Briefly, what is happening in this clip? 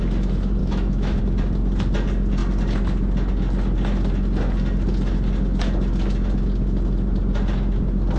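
Fishing vessel's engine running with a steady low drone, with scattered short slaps and knocks as skipjack tuna are hauled from the water and land on the wet steel deck.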